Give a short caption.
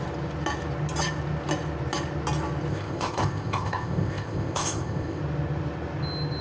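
Steel spatula stirring and scraping makhana (fox nuts) dry-roasted without oil in a stainless steel kadai, the crisp seeds rattling against the metal.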